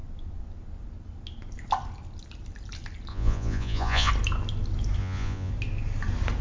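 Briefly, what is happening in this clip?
Bath water dripping and splashing softly in scattered drops.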